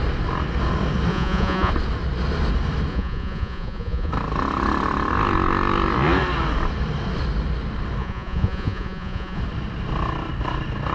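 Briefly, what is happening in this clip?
Yamaha YZ450F single-cylinder four-stroke motocross engine ridden hard.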